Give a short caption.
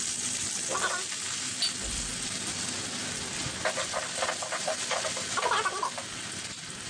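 Diced potato and green chillies frying in hot oil with cumin seeds in a metal kadhai, sizzling steadily while a steel spoon stirs and scrapes the pan now and then.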